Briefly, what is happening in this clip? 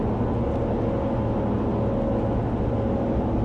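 Road noise and engine of a moving vehicle heard from inside the cabin: a steady rumble with a faint hum.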